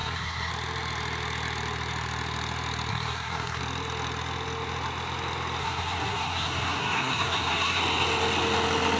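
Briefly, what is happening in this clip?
Ghazi tractor's diesel engine running steadily as it pulls a tine cultivator and a wooden levelling plank through tilled soil, with a steady whine running along.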